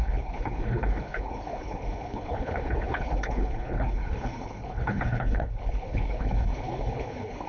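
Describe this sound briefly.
Underwater camera audio: a steady muffled rumble of moving water and divers' exhaled scuba bubbles, with scattered small clicks and knocks.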